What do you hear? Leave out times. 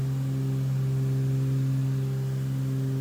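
Cabin drone of a Cessna 402C's twin turbocharged six-cylinder piston engines and propellers running steadily at power in the climb after takeoff. It is a loud, even hum with a slow throbbing beat between the two engines.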